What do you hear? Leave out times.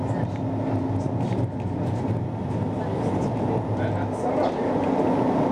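Tram running, heard from inside the passenger cabin: a steady running noise.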